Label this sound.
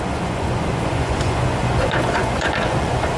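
fuel filter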